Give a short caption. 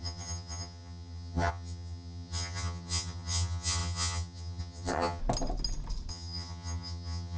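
Small metal-on-metal clinks and ticks of bolts and a socket tool being worked loose from a steel cam-locking bar on a motorcycle engine's cylinder head.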